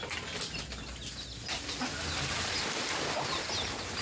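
Leaves and branches of a jackfruit tree rustling and knocking as a long picking pole works at the fruit, with a sharp knock a little under one and a half seconds in and a longer rustle after it. Chickens cluck faintly.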